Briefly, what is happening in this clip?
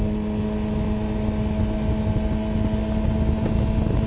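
VW Funcup race car's engine heard from the onboard camera, pulling at a near-steady pitch that climbs only slowly, as if held in one gear down a long straight, over heavy wind and road noise.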